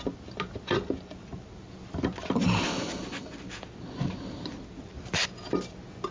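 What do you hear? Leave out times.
Scattered clicks, knocks and rubbing of plastic and metal parts as the red cutting cylinder of a Ransomes Ajax reel mower is worked by hand into its side frame.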